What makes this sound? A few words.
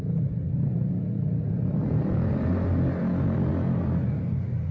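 motorcycle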